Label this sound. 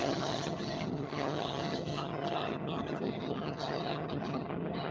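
race cars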